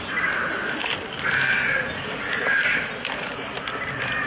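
Birds cawing in harsh, half-second calls, three of them about a second apart, with a few short clicks between.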